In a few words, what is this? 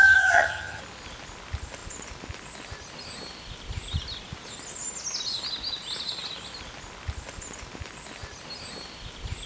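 rooster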